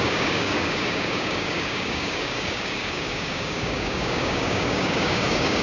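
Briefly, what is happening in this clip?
White water churning and rushing along a ship's hull in rough sea, with wind buffeting the microphone.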